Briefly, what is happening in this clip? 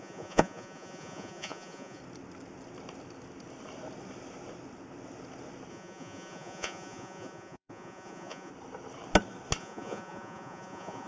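Irregular sharp clicks and knocks over a steady background hum, from a sewer inspection camera's push cable being pulled back out of the line.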